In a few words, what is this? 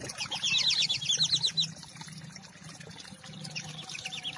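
whistling duck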